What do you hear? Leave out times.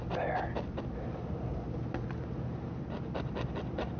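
Fan brush loaded with oil paint tapping and scrubbing against the canvas: a quick, irregular run of soft taps and scratches, over a steady low hum.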